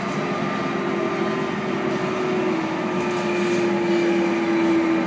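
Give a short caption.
Cabin noise of a London Underground 1996 Stock Jubilee line train in motion: a steady rumble from the wheels and running gear, with a faint motor whine slowly falling in pitch.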